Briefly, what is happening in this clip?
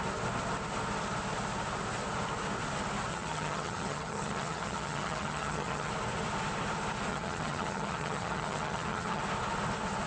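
Engine-driven corn sheller running steadily as cobs are fed in and shelled, a loud continuous machine noise.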